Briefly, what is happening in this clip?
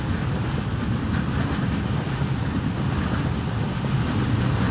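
Freight train's loaded coal wagons rolling past on the rails.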